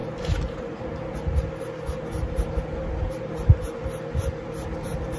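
Pencil scratching faintly on sketchpad paper in short, irregular strokes as a drawing is sketched.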